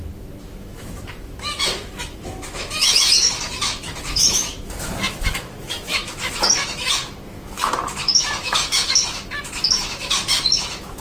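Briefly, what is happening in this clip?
White zebra finches fluttering their wings and moving about a wire cage, with scattered short rustles and clicks from the nest fibres and cage.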